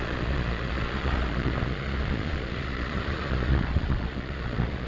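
Ocean surf surging and washing over shoreline rocks, with wind buffeting the microphone in a steady, rumbling rush.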